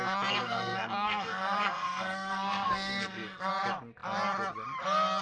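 Domestic white geese honking over and over in a dense, continuous flock chorus, with a brief lull a little past three and a half seconds in.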